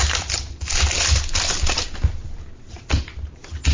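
Crinkling and tearing of a football trading card pack's wrapper as it is opened, most of it in the first half, followed by a few light clicks near the end as the cards are handled.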